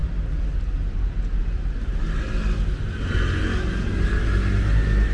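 Steady low rumble with the sound of a passing vehicle that grows louder in the second half.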